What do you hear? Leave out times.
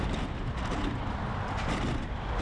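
Motor traffic passing on a nearby road, several vehicles swelling up and fading, over a steady low rumble.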